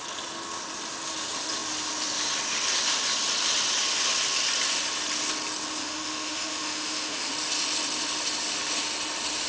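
Metal tool shaving leather-hard clay on a spinning potter's wheel: a steady scraping hiss that swells in the middle and stops abruptly near the end, over the faint hum of the wheel.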